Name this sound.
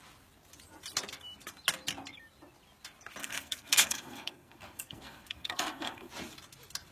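line cart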